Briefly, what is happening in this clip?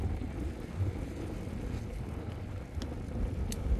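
Mountain bike riding along an asphalt road: wind buffeting the handlebar-mounted microphone over the rolling of knobby tyres, a steady low rumble.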